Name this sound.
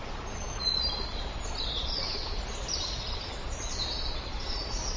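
bird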